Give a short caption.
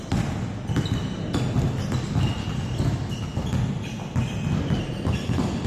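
Several basketballs being dribbled on a wooden gym court, the bounces overlapping in an uneven, continuous patter that echoes in the large hall, with voices in the background.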